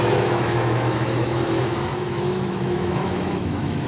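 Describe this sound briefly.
Stock cars racing around a short oval track, several engines running at once in a steady drone that swells and eases slightly as the pack goes round.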